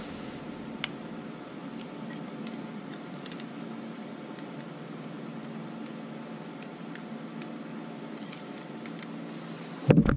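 Light clicks of small plastic and metal catch-can port fittings being handled over a steady low hum, then two loud dull thumps near the end.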